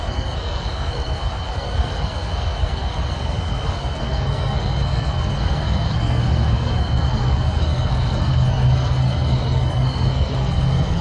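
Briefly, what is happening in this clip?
A steady, high, thin insect trill, likely crickets, runs over a low distant engine drone.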